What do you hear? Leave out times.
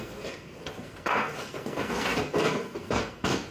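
Hand screen printing.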